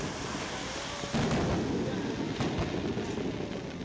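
Aerial fireworks going off: a loud bang about a second in, then a couple of sharp cracks near three seconds, over steady background noise.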